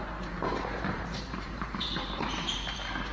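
Tennis rally in a large indoor hall: a handful of sharp pops of racket on ball and ball bouncing on the court, echoing. The loudest pop comes just after the start.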